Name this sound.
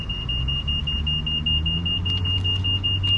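baggage cart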